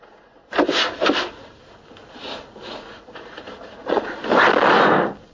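Objects being scraped and knocked on a wooden table: two sharp scraping knocks about half a second in, softer scuffs, then a louder rasping noise lasting under a second near the end.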